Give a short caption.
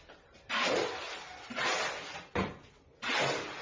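Wood being worked by hand.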